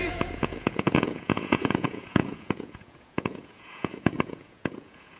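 Consumer aerial fireworks at the end of a finale of fused cakes and artillery shells, heard from about a block away: a rapid, irregular string of sharp bangs and cracks that thins out and stops about four and a half seconds in.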